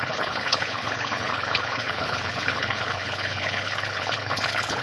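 Chicken and potato curry bubbling in an iron kadai over a wood fire, with many small crackly pops; toward the end a bowl of milky liquid is poured into the boiling curry.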